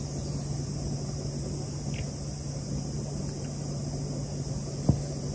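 Steady, continuous high-pitched chirring of crickets or other insects, over a low steady hum. One sharp click about five seconds in.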